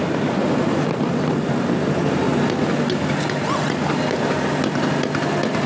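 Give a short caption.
Fireworks display.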